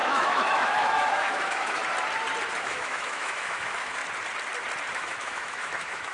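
Studio audience applauding and laughing, loudest at the start and slowly dying away.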